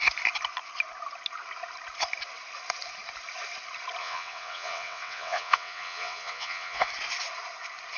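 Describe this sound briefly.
Muffled underwater noise in a swimming pool, picked up by a camera under water: a faint steady hiss with scattered clicks and bubbling crackles from the water and the swimmer's strokes.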